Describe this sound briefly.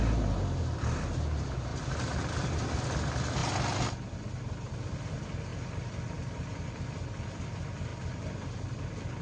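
Truck engine of a Furukawa Unic truck-mounted crane running steadily with a deep hum while the crane works.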